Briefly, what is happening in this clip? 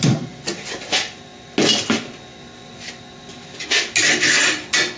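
Metal clanking and clattering in several separate bursts: locking-pliers clamps being taken off a freshly welded sheet-steel patch piece and handled on a metal-topped workbench.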